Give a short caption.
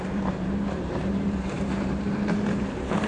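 Mercury Verado 250 Pro outboard driving a Phantom 23XL race boat at high speed.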